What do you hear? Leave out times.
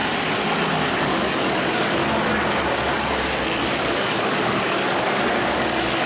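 NASCAR Whelen Modified race cars' V8 engines at racing speed on the track: a steady, continuous engine drone from the pack.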